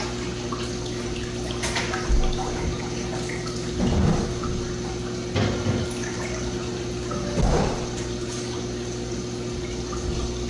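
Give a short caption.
Saltwater aquarium's filtration and aeration running: water trickling and bubbling over a steady electric hum from the pumps. Several sharp knocks or clicks come through it.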